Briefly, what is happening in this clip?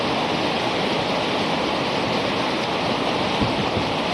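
Whitewater rapids rushing steadily, a loud, constant roar of breaking water.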